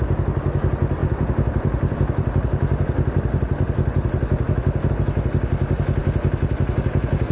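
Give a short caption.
Kawasaki Ninja 250R's parallel-twin engine idling steadily.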